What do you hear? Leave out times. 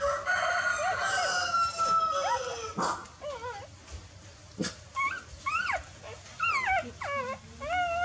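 Newborn puppies whimpering and squeaking in short, high calls that rise and fall in pitch.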